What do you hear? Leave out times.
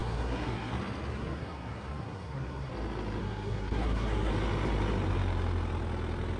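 Mahindra Arjun Novo 605 tractor's diesel engine, fitted with a turbo and a modified fuel pump, running under load as it pulls a spring-tine cultivator through soil. The engine note shifts a few times.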